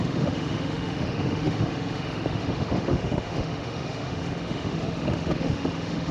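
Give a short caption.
Motorcycle engine running steadily while riding slowly, mixed with road noise and the engines of other motorcycles passing in traffic.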